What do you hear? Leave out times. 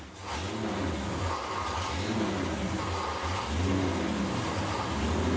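Oliver pulling-tractor engine with custom fuel injection and header running at high revs, its pitch slowly climbing.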